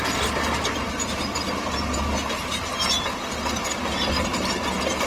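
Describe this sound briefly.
Heavy diesel earthmoving machinery running steadily under load, with the low rumble of big engines throughout.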